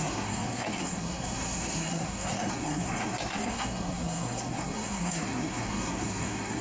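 Diesel engines of a JCB backhoe loader and a Swaraj 744 FE tractor running steadily while the backhoe works its arm and bucket. Right at the start comes the tail of a bucketful of soil pouring into the tractor's trolley. Short knocks and scrapes of the digging bucket come about one second and three seconds in.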